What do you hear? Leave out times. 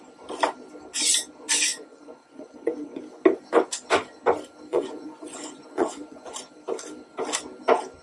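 Metal spatulas scraping and tapping over a frozen layer of guava ice cream base on a stainless steel cold plate, an irregular run of scratchy scrapes and taps.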